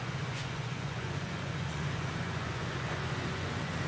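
Steady low mechanical rumble with a constant hum underneath and a hiss above it.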